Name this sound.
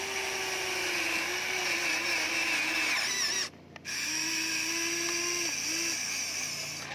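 RC excavator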